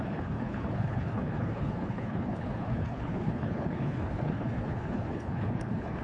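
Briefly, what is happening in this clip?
Steady drone of running machinery in a plant room of large air-conditioning units, an even rumbling noise with a faint hum running through it and a few faint light ticks.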